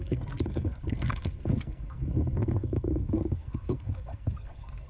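Low rumble of wind on the camera's microphone, with a dense crackle of small clicks and water splashes as a small bass is handled and dipped back into the river.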